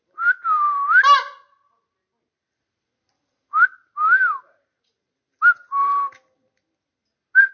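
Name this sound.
whistling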